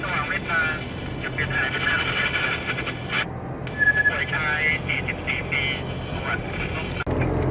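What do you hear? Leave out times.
Road noise inside a moving car's cabin.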